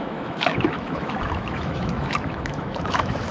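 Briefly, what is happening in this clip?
Kayak paddling: paddle blades splashing and dripping at irregular strokes over a steady wash of moving water.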